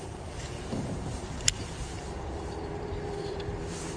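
Wind buffeting the microphone in a low, steady rumble. A single sharp click falls near the middle, and a faint steady hum comes in just past halfway.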